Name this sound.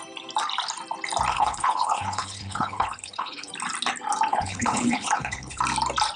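pouring water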